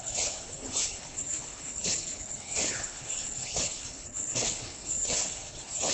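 Repeated sharp chopping strikes, roughly one every half second to a second, of a bolo being swung to slash weeds and brush.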